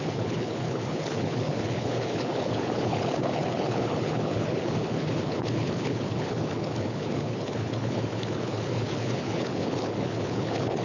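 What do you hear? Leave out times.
Steady outdoor ambience: an even rushing hiss with a few scattered sharp ticks.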